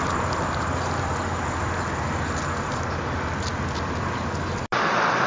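Summer field ambience: a steady high insect buzz with faint ticks over a low hum. About four and a half seconds in, the sound cuts out for an instant and comes back as a slightly different steady background with high insect tones.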